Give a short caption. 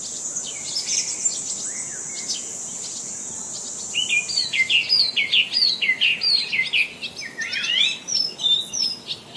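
Forest birdsong.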